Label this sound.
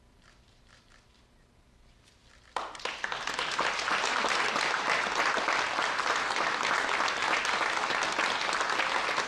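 crowd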